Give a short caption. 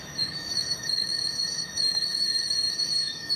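NJ Transit push-pull passenger train with Comet coaches passing at speed on the Northeast Corridor.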